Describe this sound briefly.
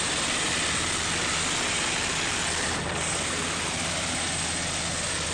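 Eurocopter AS532 U2 Cougar helicopter running on the ground with its rotor turning, its turbine engines and rotor making a loud, even noise with a low drone and a thin steady high whine.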